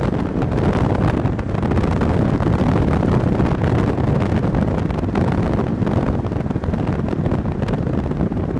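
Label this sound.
vehicle road noise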